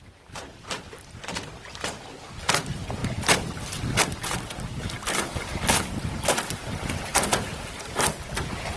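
Wind buffeting the microphone on open lake water, with short splashes of water slapping against a small boat about once or twice a second. The wind rumble grows louder about two and a half seconds in.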